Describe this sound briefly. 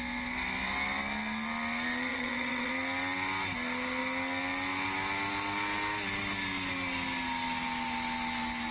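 Triumph Daytona 675 three-cylinder sportbike engine heard from on board at racing speed. The revs climb and fall over and over, dropping sharply at gear changes, with a steady rush of wind.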